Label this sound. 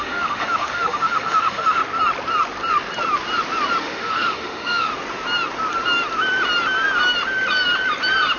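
animal chorus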